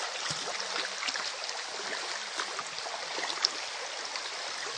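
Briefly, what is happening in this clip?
Shallow stream running over rocks, a steady rush of water, with a few small clicks and knocks over it.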